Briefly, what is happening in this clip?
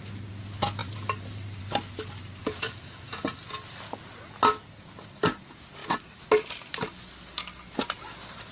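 Irregular light clicks and knocks of small hard objects being handled.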